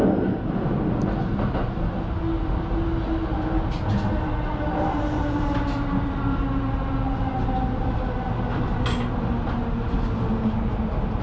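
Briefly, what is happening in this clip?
Electric train running and slowing as it comes into a station, heard from inside the carriage: a steady rumble of wheels on rail under a motor whine that falls slowly in pitch.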